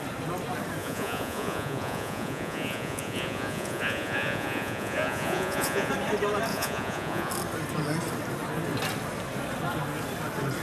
Grand Place, Bruxelles, Belgique - Grand-Place with tourists
Tech Note : Ambeo Smart Headset binaural → iPhone, listen with headphones.